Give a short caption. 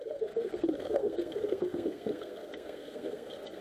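Muffled underwater noise picked up by an action camera in its waterproof housing.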